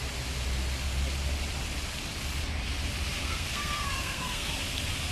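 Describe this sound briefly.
Rows of plaza floor-fountain water jets spraying up and splashing back onto wet paving: a steady hiss of falling water over a low, even rumble.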